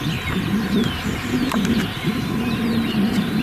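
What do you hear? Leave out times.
Many small birds singing and chirping.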